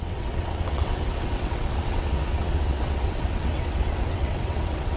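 Steady low rumble of a train's diesel locomotive engine running in the distance.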